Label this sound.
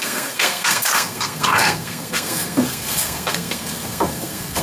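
knocks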